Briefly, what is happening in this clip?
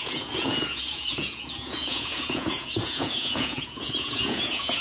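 Many young songbird chicks chirping without pause in short, high calls, over the rustling and knocks of a cardboard box being handled.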